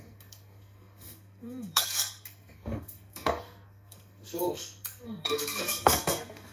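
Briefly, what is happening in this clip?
Metal spoon and utensils clinking against a ceramic sauce bowl and knocking on a wooden chopping board: a scattered series of sharp clinks over a steady low hum.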